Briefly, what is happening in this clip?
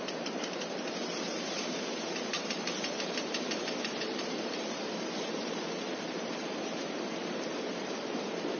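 Steady rushing noise.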